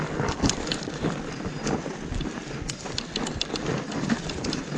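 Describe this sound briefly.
Fat bike rolling over a snowy trail, picked up by a camera on the handlebars: a steady noisy hiss of the tyres on snow with frequent small clicks and knocks from the bike.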